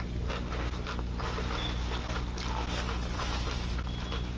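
A person chewing a mouthful of bread-and-butter pickle chips, with faint scattered wet mouth clicks and crunches.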